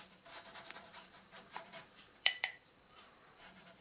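A bristle brush scrubbing walnut water stain onto raw wood in quick, faint strokes, then about two and a half seconds in a sharp double clink as the brush knocks against the rim of the glass stain jar.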